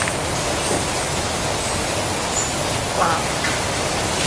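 Central American squirrel monkeys giving a few short, high-pitched peeps that dip in pitch, over a steady hiss.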